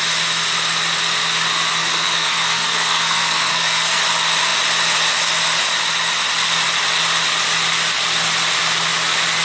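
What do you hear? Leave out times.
Hasatsan H2050 hazelnut vacuum harvester running steadily while its three suction hoses pick up nuts: a constant machine drone with an even rushing hiss and no change in pace.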